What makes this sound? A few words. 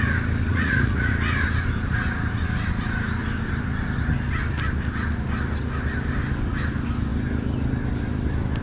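crow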